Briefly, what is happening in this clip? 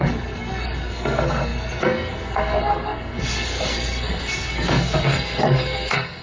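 Broccoli sautéing in olive oil in a frying pan, sizzling, while a utensil stirs it with irregular scrapes and clacks against the pan.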